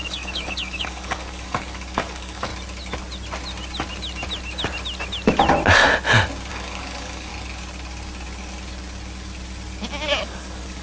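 Goats bleating: one loud bleat about halfway through and a fainter one near the end. Before the first bleat there is a quick run of short, high chirps.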